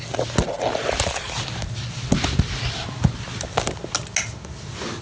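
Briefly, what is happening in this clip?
Handling noise.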